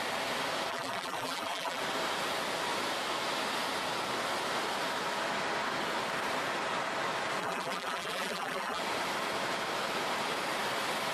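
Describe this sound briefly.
Steady rushing noise of airliner jet engines, even throughout, with faint steady tones under the rush.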